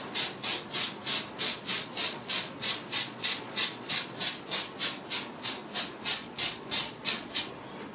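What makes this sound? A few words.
glass cleaning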